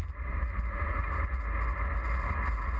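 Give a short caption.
Mazda MX-5's four-cylinder engine heard from inside the cabin under hard acceleration on a track lap, its pitch climbing through the revs and falling back at each gear change, with a few brief lifts off the throttle. Heavy wind and road rumble run underneath.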